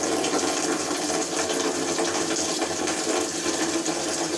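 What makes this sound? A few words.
water tap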